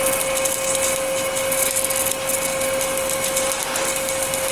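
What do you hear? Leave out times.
Pipe-welding machinery running with a steady hum and a constant tone.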